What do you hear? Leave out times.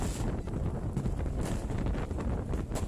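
Aerial fireworks bursting overhead, with repeated bangs and crackles at irregular intervals. Heavy storm wind buffets the microphone throughout.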